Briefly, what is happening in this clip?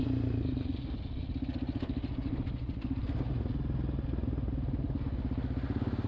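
Sport ATV's engine running and revving on a dirt track, its pitch rising and falling with the throttle.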